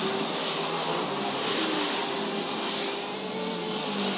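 Craftsman 32cc two-stroke string trimmer running while it edges along a curb, its engine note wavering a little, with road traffic passing.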